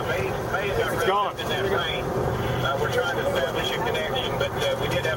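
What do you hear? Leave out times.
Indistinct voices talking over the steady low hum of a vehicle's cabin on the highway.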